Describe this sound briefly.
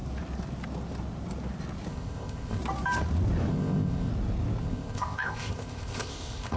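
A 5-ton truck's diesel engine running, heard inside the cab while the truck manoeuvres at low speed.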